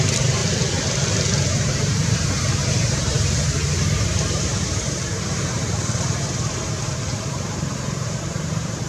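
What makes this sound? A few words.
vehicle engine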